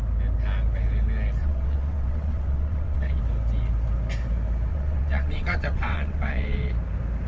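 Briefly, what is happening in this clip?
Tour coach driving at steady highway speed, heard from inside the cabin: a continuous low drone of engine and road noise.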